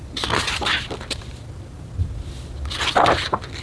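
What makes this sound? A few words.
book pages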